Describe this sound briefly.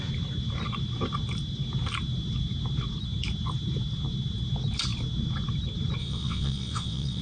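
A person chewing a mouthful of fried herring, faint and soft, with small scattered clicks over a steady low hum.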